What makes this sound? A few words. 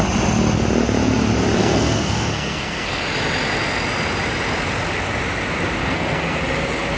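bus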